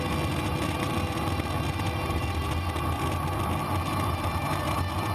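Longboard wheels rolling fast over asphalt, heard from a camera mounted under the deck: a steady, unbroken rumble of road noise.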